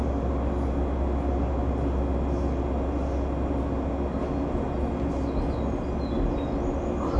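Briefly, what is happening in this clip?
Steady electrical hum and drone from coupled, standing 223 series and 5000 series electric trains.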